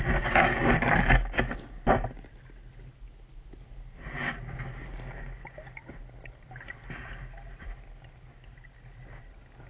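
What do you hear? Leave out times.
Muffled underwater sound of a shallow stream heard through a GoPro's waterproof housing as the pole-mounted camera is pushed along the bottom.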